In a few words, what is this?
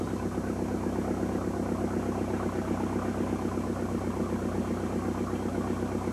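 engine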